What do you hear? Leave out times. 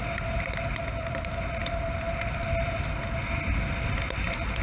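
Air rushing steadily past the camera of a skydiver descending under a parachute canopy in rain, with many sharp ticks at irregular intervals, typical of raindrops striking the camera.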